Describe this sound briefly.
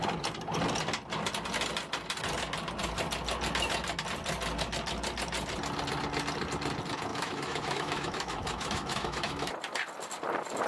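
Electric anchor windlass hauling in the anchor: the motor hums while the chain clatters link by link over the gypsy and bow roller.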